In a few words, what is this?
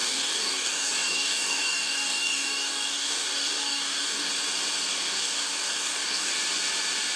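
mixer grinder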